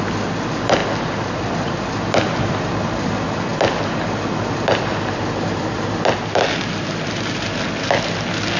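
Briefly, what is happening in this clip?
Fireworks.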